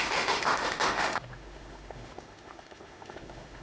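A small group of people clapping, a dense patter of hand claps that stops abruptly about one and a half seconds in, leaving faint room tone.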